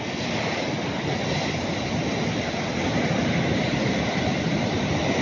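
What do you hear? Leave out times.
Ocean surf breaking on the beach.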